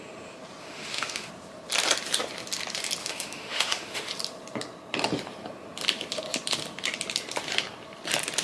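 Irregular rustling and crinkling handling noise, in uneven bursts beginning about two seconds in.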